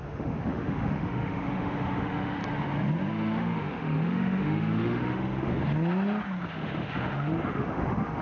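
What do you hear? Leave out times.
Ford Sierra drifting on concrete: the engine revs rise and fall again and again as the car slides.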